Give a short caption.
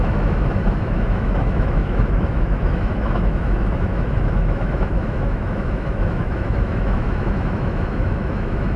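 Steady low drone of a semi-truck's engine and tyres at highway speed, heard from inside the cab.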